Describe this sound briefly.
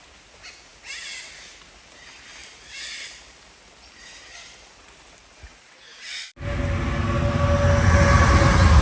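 Birds calling over a quiet background.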